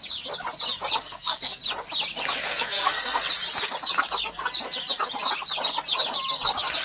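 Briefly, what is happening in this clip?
A flock of free-range village chickens (ayam kampung): many chicks peeping without pause, with hens clucking over them.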